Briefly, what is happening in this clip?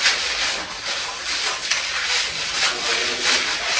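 Fingertips scrubbing shampoo lather through short, tightly coiled hair: a rhythmic wet scratching and rubbing on the scalp.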